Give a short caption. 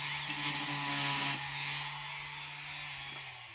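Bauer random orbital sander running steadily against the wooden lid of a crate.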